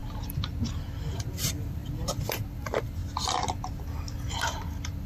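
Scattered clicks, taps and a short scrape of airless paint sprayer pump parts being handled and set down on brick. The sharpest click comes about two seconds in.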